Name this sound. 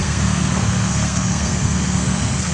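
engine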